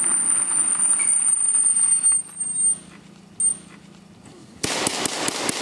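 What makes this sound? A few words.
gunfire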